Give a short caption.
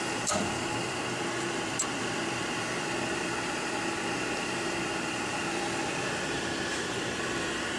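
Micro-Vu optical comparator running with a steady fan whir and low hum.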